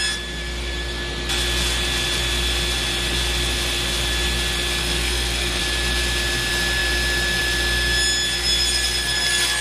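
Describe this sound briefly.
Table saw running and ripping a glued-up wooden panel, a steady machine whine under the noise of the blade cutting through the wood.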